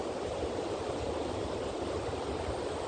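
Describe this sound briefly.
Ocean surf washing in steadily, with wind buffeting the microphone in a flickering low rumble.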